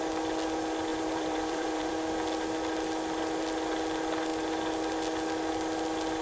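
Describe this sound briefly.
Steady hum of several pitched tones in a Robinson R22 helicopter's headset intercom audio, holding at an even level with no change.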